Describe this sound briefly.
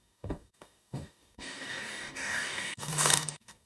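A sharp knock.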